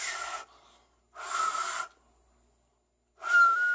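Finger whistle blown three times with two fingers in the mouth: the first two blows are mostly a breathy rush of air with a weak whistle tone, and the third, near the end, is a clearer, louder steady whistle. It is a half-formed finger whistle, not yet the full loud blast.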